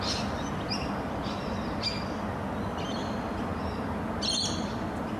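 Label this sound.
bird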